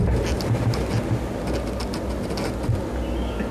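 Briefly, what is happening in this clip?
Typing on a computer keyboard: light, scattered key clicks.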